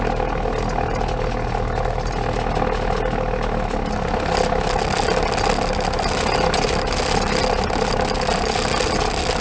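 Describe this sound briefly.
Comco Ikarus C22 ultralight's engine running at low power as the aircraft taxis on grass, heard from inside the cockpit.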